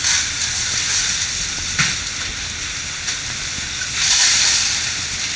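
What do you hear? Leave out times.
Steady low drone of a fishing boat's engine under a steady hiss.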